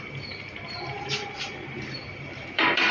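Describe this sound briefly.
A small bowl and spoon being handled and set down on a glass tabletop.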